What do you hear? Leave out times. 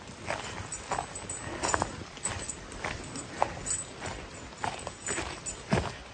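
Footsteps on a dirt forest trail, faint and irregular, crunching through grass, twigs and undergrowth.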